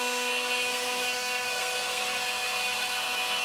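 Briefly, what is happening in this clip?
Craftsman 2 hp wood router on a CNC machine running steadily with a whine as it cuts cedar.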